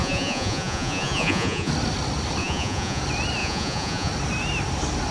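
Brown bullfinch calling: a short, soft whistle that rises and falls, repeated about once a second, over a steady high-pitched hum. A brief rustle, as of wings fluttering, comes at the start.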